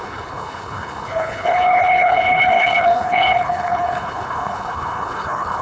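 The steam whistle of SDJR 7F 2-8-0 No. 53808 sounds one long blast of about three seconds, starting about a second in, with a brief break in its upper notes shortly before it fades. A faint steady rush of the approaching train lies underneath.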